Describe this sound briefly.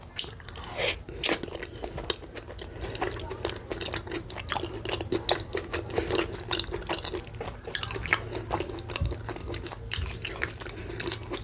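Close-miked eating by hand: wet chewing and mouth clicks from soft boiled cocoyam in pepper dip, with fingers squishing and scooping the food in an earthenware bowl. The small clicks and crackles come thick and irregular.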